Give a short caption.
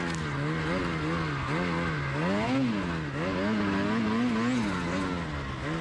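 Ski-Doo 850 E-TEC Turbo R two-stroke snowmobile engine revving up and down over and over as the throttle is worked.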